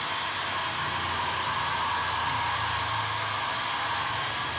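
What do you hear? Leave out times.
Hand-held hair dryer blowing loudly and steadily, with a low motor hum underneath.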